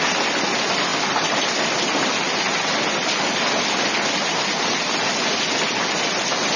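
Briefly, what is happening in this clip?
Heavy rain mixed with hailstones pelting down steadily.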